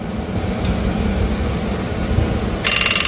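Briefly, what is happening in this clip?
Telephone ringer bell of a Western Electric model 302 ringing in short bursts, its clapper rattling rapidly against a non-original bell.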